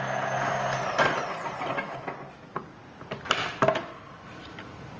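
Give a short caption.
A 1300-watt Philips HR7776 food processor starts up and runs with a steady hum and high whine, slicing cucumber pushed through its feed tube onto the slicing disc.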